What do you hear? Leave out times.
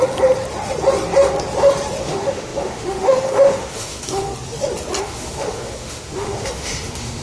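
Young wolves whining and yipping in short, high, repeated calls while tugging at a cloth in play.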